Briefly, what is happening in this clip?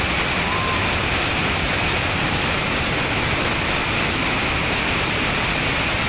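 Steady rush of flowing stream water and waterfall, an even hiss that does not change.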